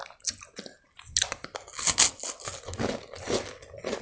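Close-miked biting into a crisp round biscuit, then crunching and chewing it: a run of sharp crunches, loudest about two seconds in.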